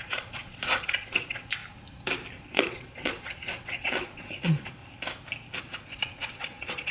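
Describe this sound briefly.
Close-miked eating sounds: biting and crunching on cucumber slices and chewing food, a steady run of small irregular mouth clicks and crunches.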